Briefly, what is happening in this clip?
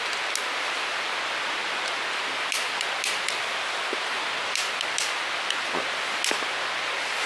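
About a dozen light, sharp clicks and taps at irregular intervals from small objects being handled, over a steady faint hiss.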